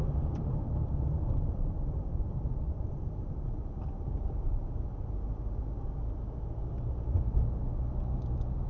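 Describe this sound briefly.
Steady low rumble of a car's engine and tyres heard from inside the cabin while driving along a road.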